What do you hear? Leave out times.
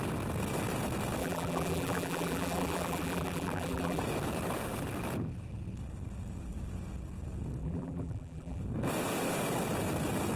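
Fairchild PT-19's Ranger inline-six engine and propeller running, heard from the open cockpit with heavy wind rush over the microphone.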